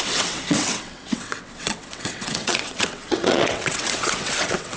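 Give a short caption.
A cardboard shipping box being unpacked by hand: crumpled brown packing paper rustling and crinkling, tape and cardboard tearing, and irregular knocks as the contents are handled.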